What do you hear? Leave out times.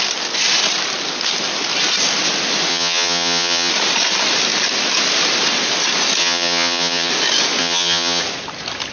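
Dry leaves rustling as they are swept aside by hand, and a prospecting scoop digging creek gravel into a plastic gold pan, with many sharp clicks and crunches of stones over a steady background hiss.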